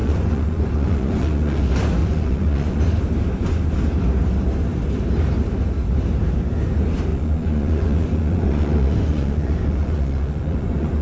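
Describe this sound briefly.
Cabin noise of an LM-99AVN tram in motion: a steady low rumble of its wheels running on the rails, with a few sharp clicks now and then.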